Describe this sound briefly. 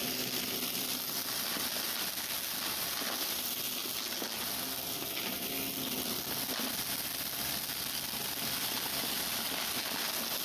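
Shark Navigator vacuum running with its brushroll spinning, crackling and crunching as it sucks up crunchy debris. A steady motor hum sits under a constant scatter of clicks.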